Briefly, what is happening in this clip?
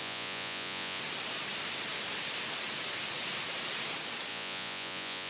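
Steady, even hiss of outdoor background noise, with no distinct sounds standing out.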